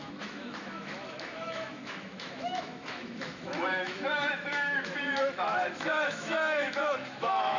15O - Occupy Den Haag, system change